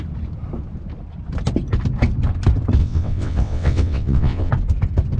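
Spinning reel clicking in irregular spurts as a hooked fish pulls against the bent rod, over a low rumble of wind on the microphone.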